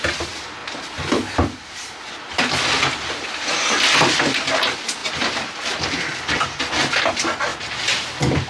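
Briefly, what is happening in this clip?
Irregular knocks, taps and clatter of building work as tools and materials are handled and struck, some hits sharp and loud, coming at uneven intervals.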